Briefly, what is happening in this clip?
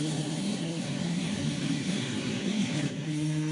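Ski-patrol snowmobile engine running steadily.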